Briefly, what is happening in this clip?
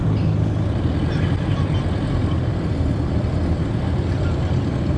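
Several small single-engine propeller planes (Van's RV kit aircraft) taxiing past at low power, their piston engines making a steady, even drone.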